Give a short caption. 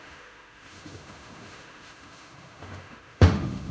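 Hand-milking a Jersey cow: faint streams of milk squirting from the teats into a plastic bucket.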